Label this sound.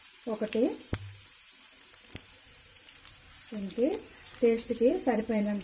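frying potatoes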